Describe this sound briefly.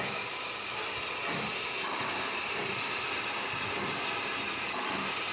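LBSCR H2 class Atlantic steam locomotive 32424 'Beachy Head', a new-build replica, working a train past.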